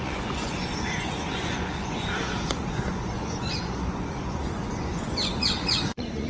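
Steady outdoor background noise with a few faint bird chirps here and there, and a quick run of several chirps about five seconds in. The sound cuts out for an instant just after six seconds.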